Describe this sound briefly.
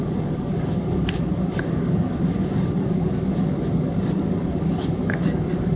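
Steady low background hum in a small room.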